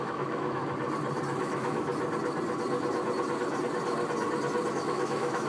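Kiddie ride tractor car running along its guide track, giving a steady motor hum with a low rumble.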